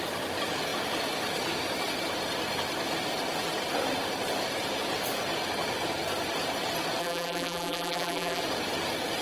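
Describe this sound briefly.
Gear hobbing machine running steadily as its hob cutter cuts teeth into a stainless steel pinion shaft: a continuous mechanical cutting and drive noise.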